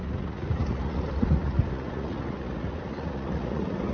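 Ford Everest's 2.5-litre diesel engine idling with a low, steady rumble.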